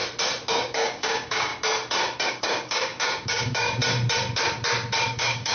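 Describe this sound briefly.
Hand hammer striking a hot steel frying-pan blank on a steel stake.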